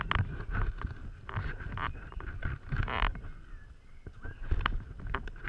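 Irregular crunching of dry bamboo leaf litter, a few bursts a couple of seconds apart, over a steady low rumble of wind on the microphone.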